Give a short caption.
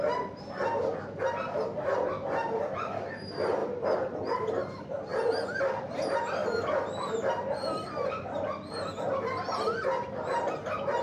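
Many dogs in shelter kennels barking without a break, the barks overlapping.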